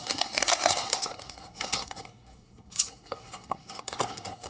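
Crinkling of a plastic snack bag as it is picked up and handled, with dense rustling over the first couple of seconds, then scattered crackles.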